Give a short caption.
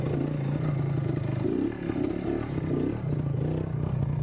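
Vintage trials motorcycle engine running steadily.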